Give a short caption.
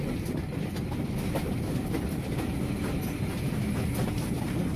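Heritage train running along jointed track, heard from an open carriage window: a steady rumble with the wheels clicking over the rail joints, echoing off the coaches of another train running close alongside on the next track.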